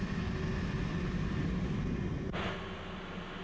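Steady hiss with a low hum from an old film soundtrack, with no distinct event; the hiss gets suddenly brighter about two-thirds of the way through, as at a splice.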